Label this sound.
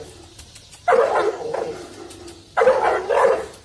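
dog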